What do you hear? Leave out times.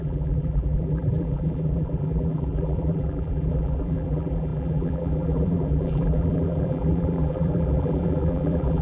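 Steady low rumble of a car's engine and tyres on the road, heard from inside the cabin while driving, with three brief faint ticks.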